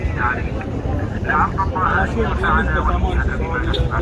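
Voices of several people talking nearby over a steady low rumble.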